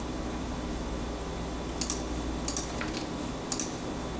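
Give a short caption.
Computer keyboard keystrokes: a few scattered key presses.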